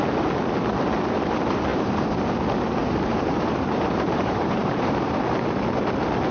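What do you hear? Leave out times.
Car driving at a steady road speed: continuous, even road and wind noise with no change in pitch or level.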